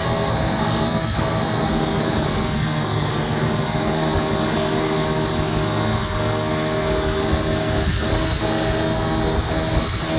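Motorboat engine running steadily under way while towing a tube, over the constant rush of the wake churning behind the boat.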